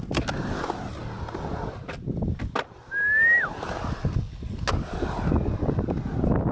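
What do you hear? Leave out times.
Skateboard wheels rolling and carving on a concrete bowl, with several sharp clacks of the board and trucks striking the edge.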